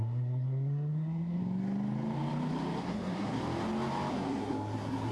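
Straight-piped 3.2-litre V8 of a 2001 Jaguar XJ8, open from the exhaust manifold back, at full throttle from a standstill: a loud, raw engine note that rises steadily in pitch as the car accelerates, then drops as the throttle comes off near the end. It is heard from inside the cabin while the car passes through a tunnel.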